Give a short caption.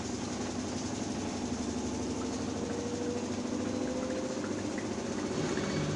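Front-loading washing machine running.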